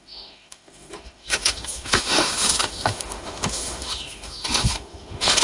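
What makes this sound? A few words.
drill press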